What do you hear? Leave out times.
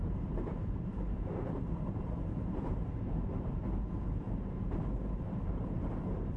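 JR Kyushu 817-series electric train (KuMoHa 817-1009) running at a steady speed, with a steady loud rumble and occasional rail-joint clicks.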